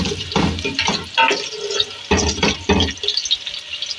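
Boneless chicken frying in desi ghee in a metal pot, crackling in irregular pops, with a wooden spatula stirring and knocking against the pot.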